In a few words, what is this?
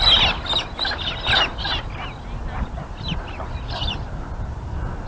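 bird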